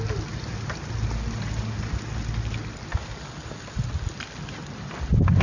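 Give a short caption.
Water spraying steadily from a handheld shower head fed by a PVC-pipe roof-rack tank, a fine hissing patter.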